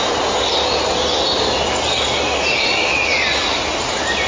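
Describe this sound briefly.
Forest ambience of many birds chirping and trilling in short, overlapping calls over a steady background hiss.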